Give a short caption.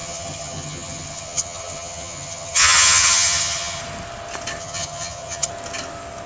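A V 60-type diesel shunting locomotive's engine thrums low.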